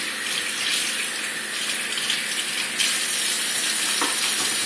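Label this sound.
faucet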